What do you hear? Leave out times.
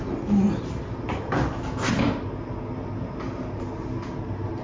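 A run of sharp knocks and clatters.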